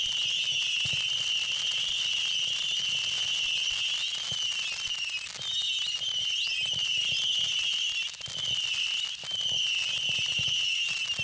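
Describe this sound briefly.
#WATT Stereo Whistler, a 900-shot battery of 8 mm whistling tubes, firing non-stop: a dense stream of overlapping high whistles that waver in pitch, over a rapid patter of launch pops, dipping briefly a few times.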